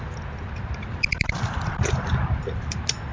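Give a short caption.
Black squirrel clambering on a hanging tube bird feeder.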